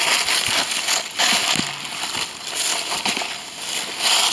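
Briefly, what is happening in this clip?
Footsteps crunching through dry leaf litter in irregular steps.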